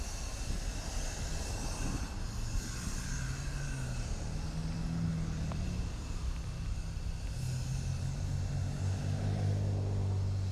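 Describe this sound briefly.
Road traffic on a wet street heard from a moving bicycle: a steady wash of passing vehicles.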